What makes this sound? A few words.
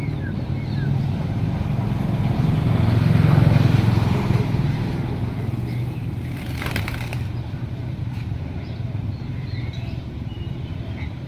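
myna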